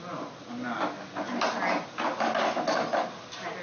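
A plastic baby walker knocking and clattering as it rolls across the floor, with a burst of quick knocks and rattles in the middle, the loudest a little past halfway.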